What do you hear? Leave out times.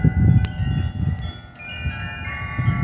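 Wind chimes ringing: several high, clear tones struck at uneven moments and each fading slowly.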